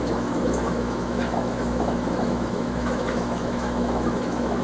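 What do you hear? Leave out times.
Steady running and bubbling water from an aquarium's circulation, under a constant low hum.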